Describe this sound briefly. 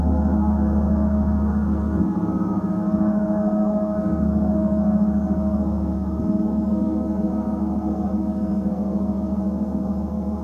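Large Chiron planetary gong played with a soft mallet.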